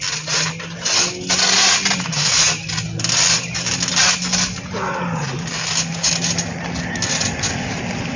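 Soft thumps and rustling of people moving and landing on a trampoline mat, over outdoor hiss, with a steady low hum beneath that dips in pitch twice and fades out near the end.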